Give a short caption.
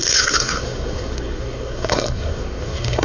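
Mukbang eating sounds close to the microphone: several separate crunchy bites with chewing.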